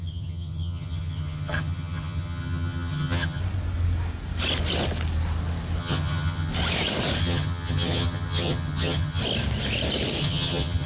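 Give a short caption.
Radio-controlled mud truck (a modded Gen 7 Pro) driving through weeds and dirt, its motor and gears whirring.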